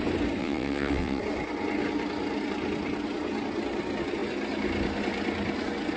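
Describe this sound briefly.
Caterpillar DP40K forklift's diesel engine idling steadily, with no revving.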